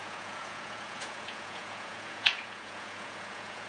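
Steady hum of an idling engine, with a single sharp clank about halfway through from the steel framing work on the beams, and a fainter click a second before it.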